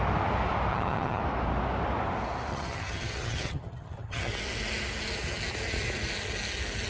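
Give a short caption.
Steady road and tyre noise from a car travelling at highway speed, with a low rumble underneath.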